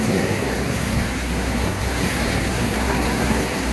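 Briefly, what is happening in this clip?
Sea surf washing and breaking over shoreline rocks, a steady rushing noise.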